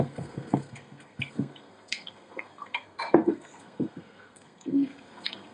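Close chewing and mouth sounds of thick, chewy prawns: irregular wet smacks and clicks, a quick run of them in the first second, then scattered, with a couple of brief vocal sounds.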